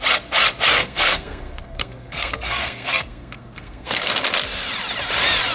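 Battery-powered wrench backing out the rear axle's sway-bar bracket bolts: a string of short trigger bursts, then longer runs near the end with a rapid clatter and a rising and falling whine.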